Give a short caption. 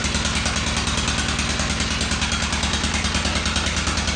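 Old Petter single-cylinder diesel engine running steadily while driving a dynamo to generate electricity, with a fast, even firing beat.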